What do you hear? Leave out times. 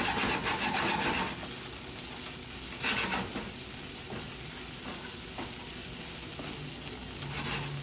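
A wooden spatula stirs and scrapes cauliflower rice around a stainless steel skillet over a steady, low sizzle of frying.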